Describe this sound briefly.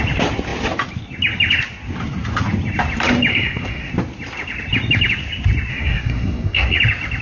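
A bird calling over and over.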